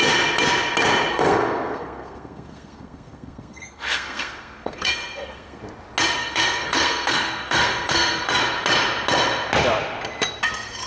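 A hammer striking steel, first a bolt threaded into a mower deck spindle shaft and then a punch held on the spindle, to drive the shaft down out of the pulley. Blows come about three a second, each with a metallic ring. They stop for about two seconds, then a couple of single hits follow, then another steady run of blows and a few lighter taps near the end.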